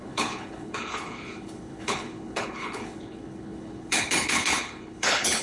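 Pots, pans and a metal utensil knocking and clinking on the stove: a few scattered knocks, then a quick run of sharp metallic taps about four seconds in and two more near the end, over a faint steady hum.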